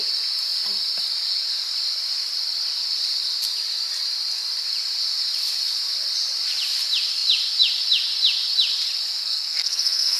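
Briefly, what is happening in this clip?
Steady high-pitched drone of insects chirring.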